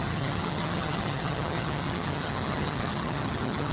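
Steady low rumble of a car engine running, with no revving.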